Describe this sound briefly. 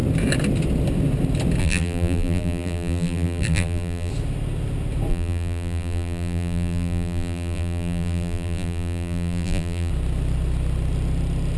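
Vehicle engine heard close up.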